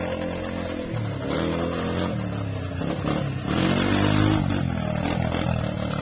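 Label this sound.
ATV engine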